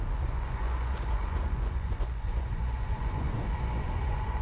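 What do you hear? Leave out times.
Wind rumbling on the microphone and tyre noise from a bicycle rolling along a paved bike path.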